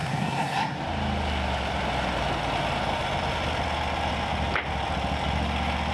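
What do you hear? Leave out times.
Portable band sawmill running, its gasoline engine droning steadily as the band blade cuts through a timber beam.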